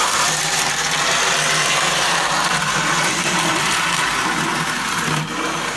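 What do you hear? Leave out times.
N-scale model trains running on the layout: small electric motors whirring and wheels rolling on the track, a steady, slightly rough running noise that rises and falls a little. The owner puts the not-quite-quiet running down to locomotives that still need new wheels and motor adjustment.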